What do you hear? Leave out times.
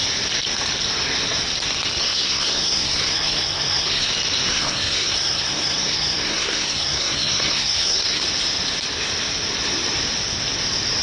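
Wild boar cracking and chewing langkap palm fruit, scattered sharp cracks that sound like bones being snapped, over a steady chorus of forest insects.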